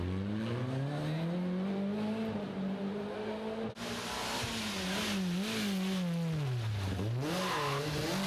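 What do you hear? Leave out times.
Rally cars driven flat out on a tarmac stage in several short passes, engines revving hard and climbing through the gears, with sharp drops in revs as the drivers lift and shift down for corners.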